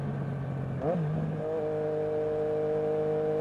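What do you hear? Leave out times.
Yamaha MT-09's inline three-cylinder engine through an Akrapovic titanium Racing Line exhaust, heard close to the exhaust while riding.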